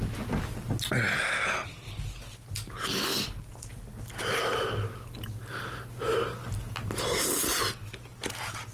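A person's sharp, noisy breaths and sniffs, about five of them a second or two apart, while eating ice cream.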